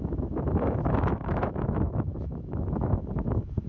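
Wind buffeting the microphone: a loud, irregular rumble that rises and falls in gusts.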